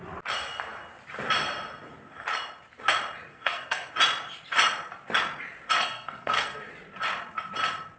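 Repeated ringing metallic strikes, about two a second, each ringing at the same pitch, starting about half a second in and stopping near the end after one last weaker strike.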